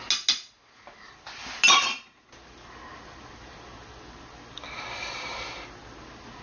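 Metal fork clinking against a slow cooker's crock: two light clicks, then a louder ringing clink about two seconds in. A soft rustle follows around five seconds.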